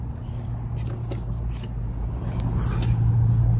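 A steady low hum that grows slightly louder near the end, with a few faint scattered clicks.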